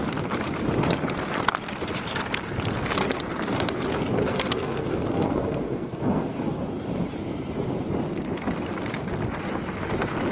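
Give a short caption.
Mountain bike descending a rocky track at speed: tyres rumbling and crunching over loose stones, with frequent rattles and knocks from the bike, under heavy wind buffeting on the microphone.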